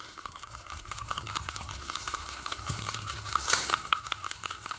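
Hoof glue being stirred with a stick in a small cup: a quick, busy run of scraping and clicking against the cup's sides and bottom, over a steady low hum.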